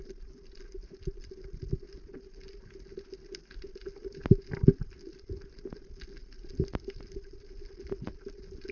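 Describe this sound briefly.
Underwater ambience: a steady muffled hum with constant small clicks and crackles.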